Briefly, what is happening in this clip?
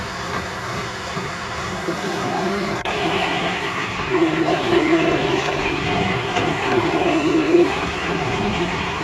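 Engine of a JCB earthmover running steadily, its pitch wavering up and down slightly as it works. The sound changes abruptly a few times.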